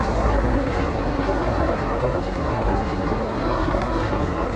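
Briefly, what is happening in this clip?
Steady rumbling of suitcase wheels rolling over a hard tiled floor, with a few brief high clicks.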